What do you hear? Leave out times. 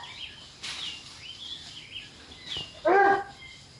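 Hunting dogs baying while working after a wild boar: about seven drawn-out bays at irregular intervals, with faint bird chirps between them.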